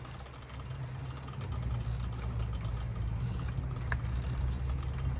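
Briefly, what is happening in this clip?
Electric-assist bicycle riding along an asphalt road.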